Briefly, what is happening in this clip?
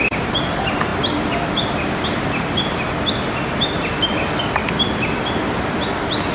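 Outdoor ambience of many small birds chirping in short, scattered calls, over a faint steady high-pitched tone.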